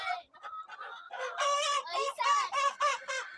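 Rooster calling loudly while it is held and carried by hand: one short falling squawk at the start, then a run of squawks from about one and a half seconds in.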